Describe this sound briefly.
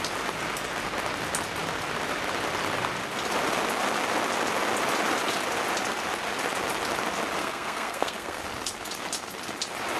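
Steady rain falling on a tiled balcony and its surroundings: a dense, even hiss with many sharp ticks from drops landing close by.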